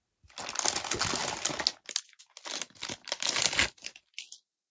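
Clear plastic packaging bag crinkling as a figure part is pulled out of it, in two bouts of a second and a half to two seconds each.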